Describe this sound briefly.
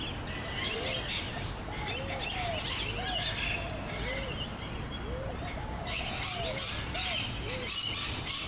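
Several birds chirping and singing together: bursts of rapid high chirps and trills.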